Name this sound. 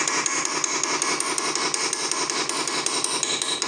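hammer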